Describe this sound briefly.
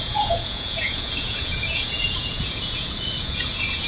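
Outdoor ambience: a steady, high insect drone over a low rumble, with faint scattered chirps.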